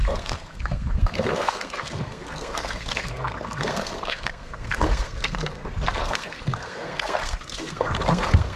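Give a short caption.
Double-bladed paddle dipping and splashing in the water alongside a canoe, with water lapping, in irregular short splashes. A low wind rumble on the microphone runs underneath.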